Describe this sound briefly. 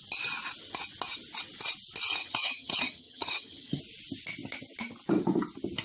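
Ceramic saucer scraping and clinking against the rim of a small ceramic bowl as baking soda is pushed off it into the bowl.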